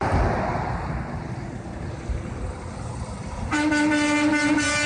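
Road traffic rumble as a semi truck approaches, then the truck's air horn sounds a loud, steady blast starting near the end.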